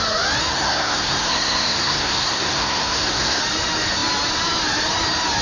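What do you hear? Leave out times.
Electric motors and propellers of a small FPV drone spinning up.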